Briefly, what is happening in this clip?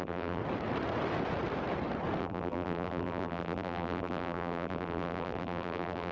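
Steady rush of wind on the microphone, with road noise from a car driving at speed.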